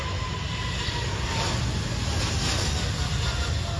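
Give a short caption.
Jet engines of a twin-engine widebody freighter at takeoff power during its roll and liftoff.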